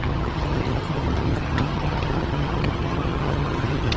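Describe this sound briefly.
Steady low rumble of idling vehicles, with a few light clicks over it.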